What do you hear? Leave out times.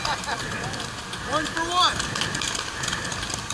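Paintball markers firing at a paintball field: rapid strings of sharp pops.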